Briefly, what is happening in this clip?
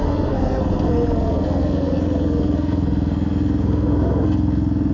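Yamaha Raptor 700R quad's single-cylinder four-stroke engine through a full CT Racing exhaust, under way: running steadily.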